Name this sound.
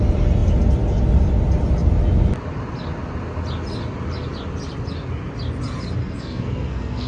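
bus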